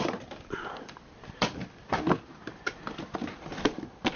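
Cardboard boxes and plastic-packed kit parts being handled and shifted inside a cardboard box: a scattering of knocks, taps and rustles at uneven intervals.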